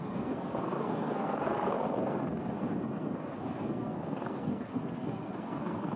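Cessna Citation CJ1 business jet's twin turbofan engines heard at a distance as it flies away: a steady rushing noise that swells about two seconds in, then eases off a little.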